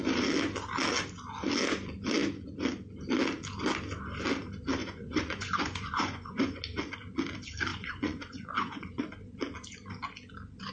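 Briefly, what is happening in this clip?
Crushed ice being chewed with the mouth close to the microphone.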